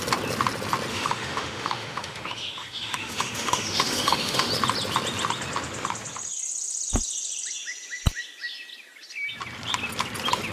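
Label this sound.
hooves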